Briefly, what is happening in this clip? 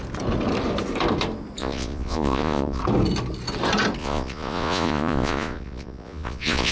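Irregular metal clanks, knocks and rattles as a trailer's hand-crank winch, its steel cable and chain are handled and loose metal gear is moved about.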